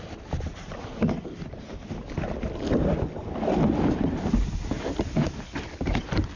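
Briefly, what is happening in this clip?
Irregular knocks, thumps and scraping against the rubber tube of an inflatable boat as a netted bluefin tuna is wrestled alongside.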